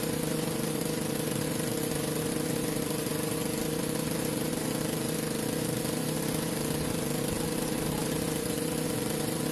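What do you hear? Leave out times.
Generator engine running steadily, powering the boat's fishing light, a constant loud drone with no change in speed.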